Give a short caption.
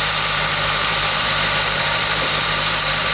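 International 574D tractor's four-cylinder diesel engine running steadily at a low, even speed.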